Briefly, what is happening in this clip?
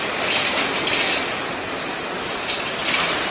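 Empty covered hopper grain cars rolling past, their steel wheels clicking and knocking over the rail joints in a continuous clatter.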